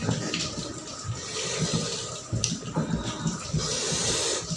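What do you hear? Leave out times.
Wet, squishy sounds of a bare hand kneading and mixing rice with potato gravy on a steel plate, irregular and sticky.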